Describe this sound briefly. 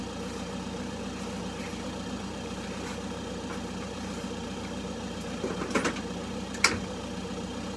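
Zetor Crystal 8011 tractor's diesel engine cold-starting: a steady low hum and a few clicks.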